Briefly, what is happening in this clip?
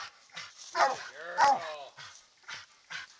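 Coonhound barking repeatedly at the base of a tree, treeing.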